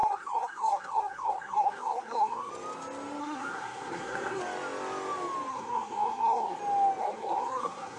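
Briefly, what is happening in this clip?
Police car siren heard from inside the cabin of a Ford patrol car.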